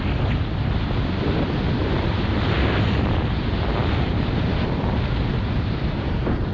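Loud, steady wind buffeting the microphone as the person filming moves fast down a snowy slope.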